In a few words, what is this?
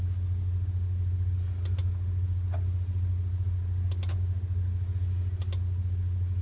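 computer mouse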